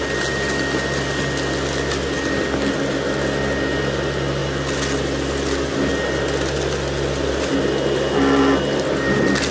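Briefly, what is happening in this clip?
Dyson cordless stick vacuum running steadily with its cleaner head's brush bar turning, a constant motor whine with a few brief clicks.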